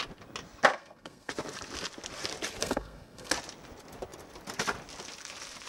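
Handling noise as a camcorder and its packaging are unpacked: rustling plastic bag and cardboard box, with scattered sharp knocks, the sharpest about half a second in.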